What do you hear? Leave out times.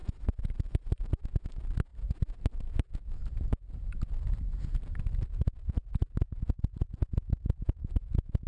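Stream water heard through a camera held underwater: a muffled low rumble of current with many irregular sharp clicks and knocks, starting suddenly with a short hiss.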